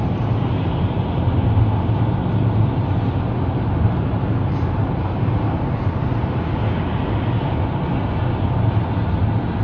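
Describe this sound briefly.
Steady road noise inside a car's cabin at highway speed: a low, even rumble of tyres and engine.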